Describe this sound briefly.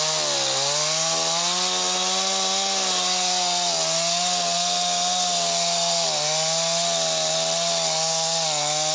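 Stihl two-stroke chainsaw running at high revs while cutting into a felled log. The pitch dips and recovers over and over as the chain bites into the wood.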